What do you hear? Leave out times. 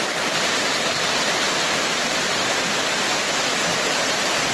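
Shallow stream flowing over rocks.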